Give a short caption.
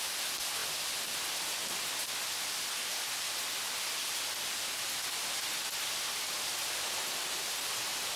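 Steady rain falling during a thunderstorm, an even hiss with no thunder, and a couple of sharp taps.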